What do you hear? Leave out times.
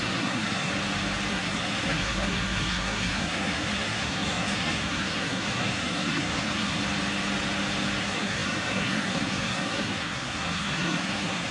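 Metal lathe running under power with a steady motor and gearbox hum while a large twist drill in the tailstock is fed into a cast-iron casting held in a four-jaw chuck.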